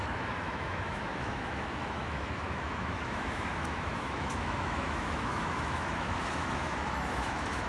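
Steady city traffic noise, an even rumble and hiss with no distinct events.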